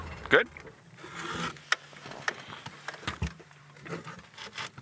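Scattered clicks, knocks and small rustles of handling inside an open safari vehicle, over a low steady hum.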